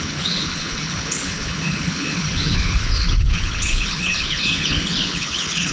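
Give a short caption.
Songbirds singing and chirping in short repeated phrases and trills over a steady outdoor hiss.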